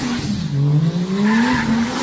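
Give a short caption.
Toyota Soarer drift car's engine revving hard while it drifts.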